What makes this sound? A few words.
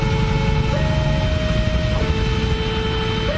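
level-crossing alarm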